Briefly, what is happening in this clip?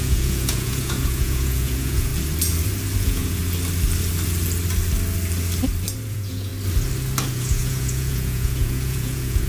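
Spring rolls deep-frying in hot oil in a wok, a steady sizzle, the rolls golden and nearly done. A few sharp clicks of metal tongs and a slotted skimmer against the pan as rolls are lifted out.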